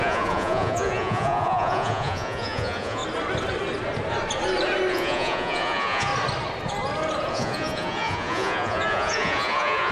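Basketball game sound in an arena: a ball dribbling on the hardwood court under a steady background of crowd chatter.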